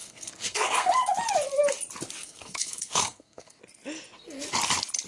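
Chocolate Labrador retriever growling and snapping at squirts of water, with a wavering whine about a second in amid noisy bursts of spray and jaw snaps.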